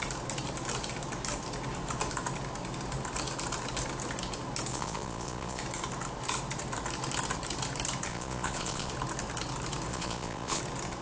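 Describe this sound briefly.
Typing on a computer keyboard.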